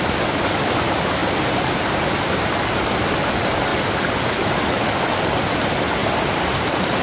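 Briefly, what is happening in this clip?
A mountain stream rushing and splashing over rocks below a waterfall, a steady even rush of water.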